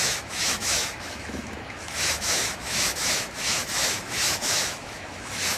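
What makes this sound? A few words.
fly line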